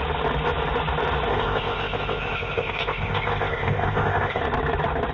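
An engine running steadily at idle, loud and unchanging. Two light taps a little past halfway through, from a hatchet working at the cottonwood cant.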